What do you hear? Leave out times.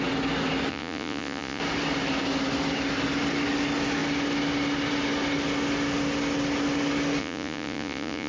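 Engine of a small passenger boat running at a steady speed, a constant drone, under the rushing of water and wind.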